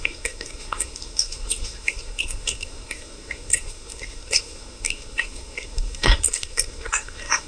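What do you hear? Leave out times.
Cats eating wet food and egg yolk off a glass plate: a dense run of small wet clicks and smacks from chewing and licking.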